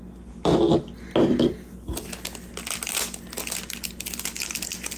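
Plastic packaging being torn open and crinkled by hand. Two sharp rips in the first second and a half, then steady rapid crinkling.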